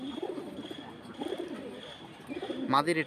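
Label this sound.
pigeon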